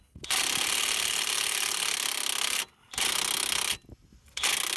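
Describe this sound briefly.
Impact wrench hammering in several bursts that start and cut off sharply.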